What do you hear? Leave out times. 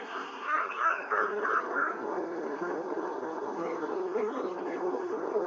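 European starlings whistling and chirping.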